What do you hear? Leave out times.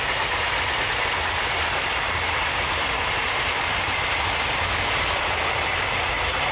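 Container freight wagons passing at speed, wheels clattering steadily over the rail joints.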